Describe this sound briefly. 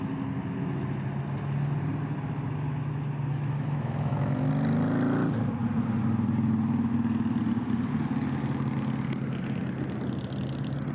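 Cars driving past on a busy road, their engines running continuously.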